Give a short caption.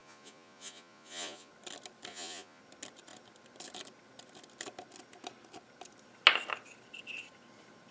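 Handling sounds of a cracked plastic equipment case being glued with super glue and pressed together: scattered light clicks, scratches and rubs.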